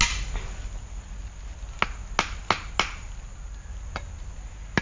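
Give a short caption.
A machete striking the top of a thin wooden stake, driving it into the soil.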